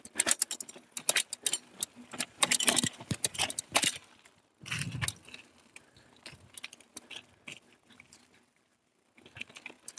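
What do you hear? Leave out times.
Carrera Hellcat mountain bike rattling over a rough trail: a dense, irregular clatter of knocks and rattles.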